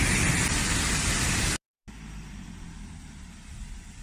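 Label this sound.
waterfall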